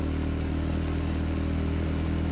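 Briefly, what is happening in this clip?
Dirt bike engine running at a steady, moderate speed while riding along a trail, its pitch nearly constant, over a steady hiss of wind and ground noise.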